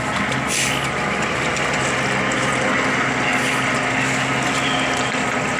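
A steady low mechanical hum, with a short hiss about half a second in.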